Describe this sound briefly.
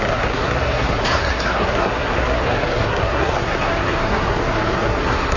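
Turbocharged 8.1-litre John Deere diesel of a modified pulling tractor running steadily as the tractor rolls slowly, with a faint steady whine over the engine noise.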